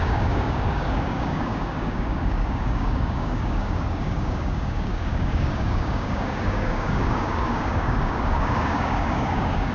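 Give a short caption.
Road traffic on a town street: cars driving past with a steady tyre and engine noise.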